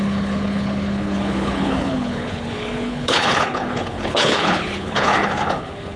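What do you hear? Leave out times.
Skid steer's diesel engine running at a steady pace while its grapple handles logs onto a wooden-decked steel trailer, with repeated sharp knocks and clanks of log and metal.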